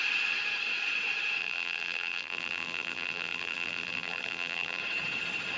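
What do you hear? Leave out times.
Belt-driven bench grinder running steadily with a high-pitched whine while a glued-up fishing float blank is pressed against its grinding wheel and shaped down.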